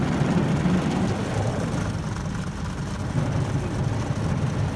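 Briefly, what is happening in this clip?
Automatic car wash heard from inside the car.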